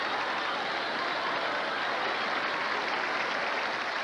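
Studio audience laughing and applauding in one steady, unbroken roar.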